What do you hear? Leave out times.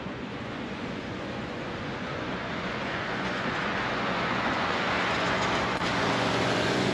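City street traffic.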